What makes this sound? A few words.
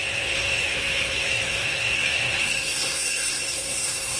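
table saw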